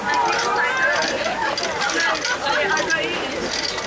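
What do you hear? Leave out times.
Background talk from people standing around, with a few faint clicks.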